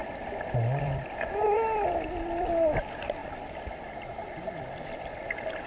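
Muffled underwater sound in a swimming pool: a steady dull water noise, with a muffled voice gliding up and down for about a second near the middle.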